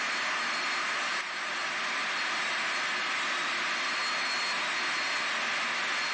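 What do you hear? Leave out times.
Steam safety valve hung open, venting steam in a loud steady rush with a thin high whistle through it: the valve has failed to reseat.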